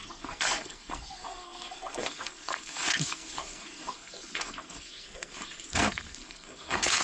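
Metal shovel scraping and striking stony, gravelly ground in separate strokes: three quick ones near the start, then a few more spaced out, the one about two-thirds through with a low thud. Chickens cluck faintly in the background.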